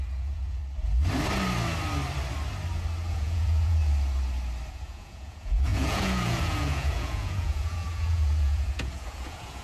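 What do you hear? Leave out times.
Pickup truck's engine idling with a steady low hum, heard from inside the cab.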